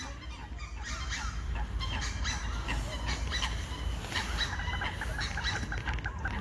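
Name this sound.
waterfowl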